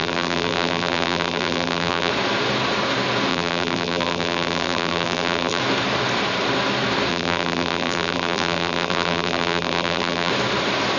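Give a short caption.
Round patties frying in hot oil in a wide pan: a steady sizzle full of fine crackles that starts just after the opening moment.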